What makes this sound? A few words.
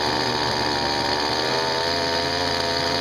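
trimmer engine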